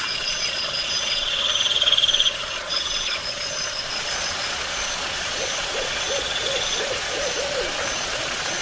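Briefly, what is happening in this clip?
A night chorus of animal calls: several high-pitched calls pulse over and over at an even rate.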